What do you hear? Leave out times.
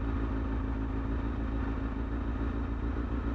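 Sport motorcycle engine idling steadily, with an even, unchanging hum.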